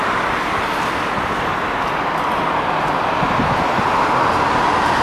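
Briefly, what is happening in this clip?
City street traffic.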